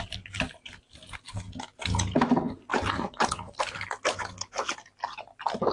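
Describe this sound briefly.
Doberman eating raw meat from a plate.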